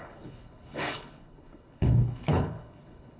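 Metal parts of an ultrasonic transducer-and-horn assembly knocking against each other and the table as they are handled and set down: two sharp knocks about half a second apart a little after one and a half seconds in, and another thud near the end, with a softer scrape about half a second in.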